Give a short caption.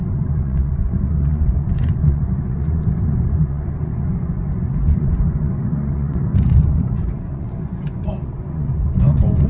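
Cabin sound of a Mazda Demio XD under way: a steady low rumble from its 1.5-litre turbodiesel and the road.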